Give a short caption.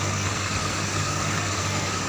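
A steady, unchanging machine hum with a low drone and a faint high tone over a constant hiss.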